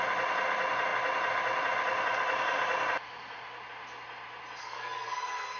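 Simulated truck diesel engine idling, played through the onboard sound unit's speaker of a Tamiya Scania R620 1/14 RC truck. It is steady, then quieter after a cut about three seconds in, rising a little near the end.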